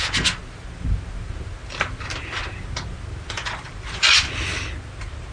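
Pages of a paperback book being handled and turned: a few faint paper rustles, the loudest about three-quarters of the way through.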